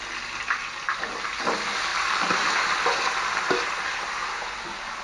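Marinated meat sizzling as it is tipped from a metal basin into a hot wok, with a few sharp clinks and scrapes of a utensil against the basin. The sizzle swells about one and a half seconds in and eases toward the end.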